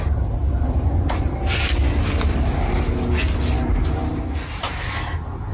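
A sharp click as a small lighted round switch is pressed off at the very start, then a low steady hum with a few faint knocks and rustles.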